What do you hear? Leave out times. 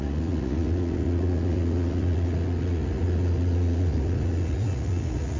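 A car's engine and road noise, heard from inside the cabin while driving: a steady low rumble with an engine hum that rises and falls gently.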